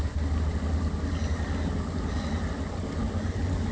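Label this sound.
boat engine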